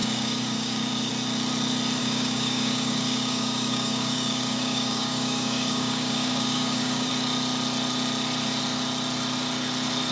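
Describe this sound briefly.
Double-axis CNC wood lathe running as it turns two baseball bat blanks.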